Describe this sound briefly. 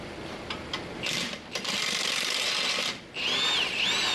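Impact wrench running on a 17 mm bolt of the steering knuckle, loosening it: a brief burst.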